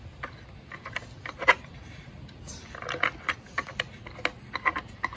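Light, irregular metallic clicks and clinks of a hand tool turning screws out of a wooden chair frame, coming thicker in the second half.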